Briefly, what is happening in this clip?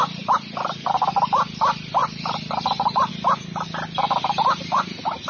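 White-breasted waterhen (ruak-ruak) calling.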